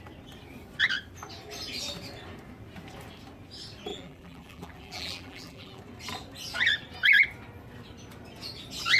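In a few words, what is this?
cockatiel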